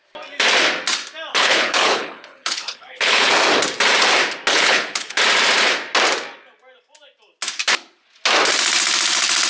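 MP5 submachine gun firing short full-auto bursts, about five in all, with a longer burst of about a second and a half near the end. The shots echo briefly off the walls of an enclosed indoor range.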